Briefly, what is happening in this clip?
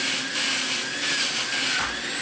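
Breville Ikon centrifugal juicer running with a high whine as a cucumber is pressed down its feed chute.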